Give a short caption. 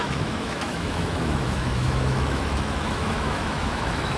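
Road traffic at a city intersection: cars and scooters going by.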